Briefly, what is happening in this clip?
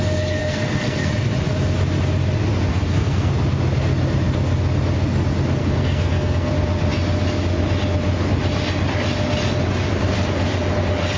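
Freight train working upgrade.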